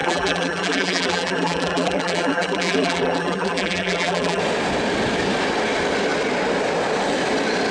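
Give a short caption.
A Polish EU07-family electric locomotive and its TLK passenger coaches rolling past on the station track.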